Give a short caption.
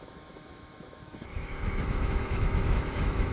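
Motorboat engine running steadily with the boat under way.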